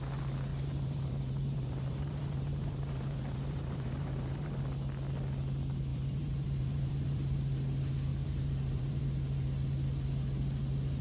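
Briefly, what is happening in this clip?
Helicopter in flight: the steady drone of its rotor and engine, a strong, unchanging low hum.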